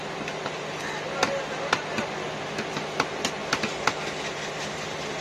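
A heavy cleaver chopping carp pieces on a wooden chopping block: about nine sharp chops at an irregular pace, coming quicker in the second half.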